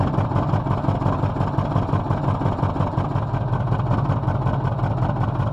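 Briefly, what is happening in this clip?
Big diesel truck engine idling roughly just after a cold start, with a fast even pulse.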